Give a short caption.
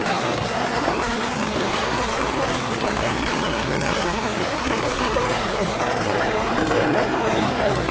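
Steady rush of wind noise over the onboard microphone of an FPV model plane in gliding flight, with no motor sound: the motor is drawing almost no current.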